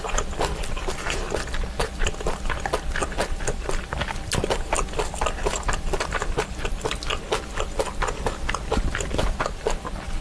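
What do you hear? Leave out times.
Close-miked eating of sundae gukbap, Korean blood-sausage and pork rice soup.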